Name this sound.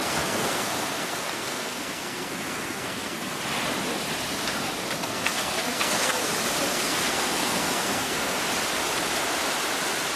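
ocean waves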